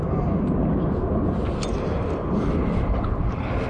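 Steady low rumble of wind on the camera's microphone, out on open water, with one faint click a little under two seconds in.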